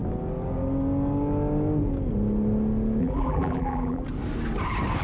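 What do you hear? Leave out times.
Drift car engine running at high revs, its pitch dipping and climbing several times.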